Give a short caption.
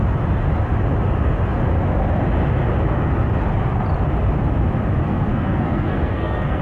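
Jet aircraft engine noise.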